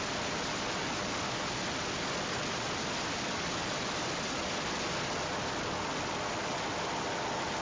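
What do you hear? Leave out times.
A powered parachute's engine and propeller running steadily in flight, heard close up under loud wind rush on the microphone.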